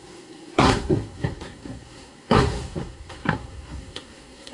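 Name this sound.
impacts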